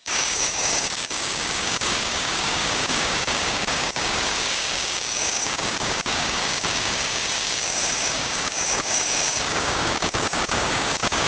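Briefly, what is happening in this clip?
A gouge cutting a red mallee burl bowl spinning on a wood lathe: a loud, steady hiss of wood being sheared away.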